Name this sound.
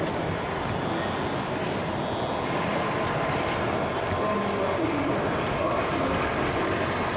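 ambience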